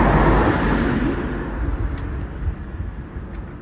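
A passing car on the road, its tyre and engine noise loudest at the start and fading away over about three seconds.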